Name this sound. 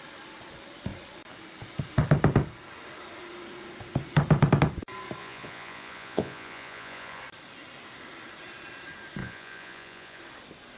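mallet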